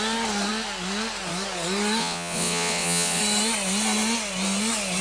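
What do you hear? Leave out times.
Two-stroke chainsaw limbing a felled tree. The engine runs on without a break.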